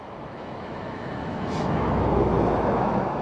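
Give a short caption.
A vehicle passes by.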